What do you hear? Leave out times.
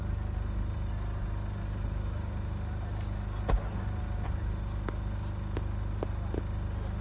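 Ten-inch aerial firework shells bursting at a distance.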